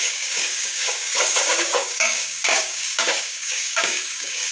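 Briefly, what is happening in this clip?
Sliced onions and green chillies sizzling in coconut oil in a stainless steel pan, being sautéed until soft with salt just added.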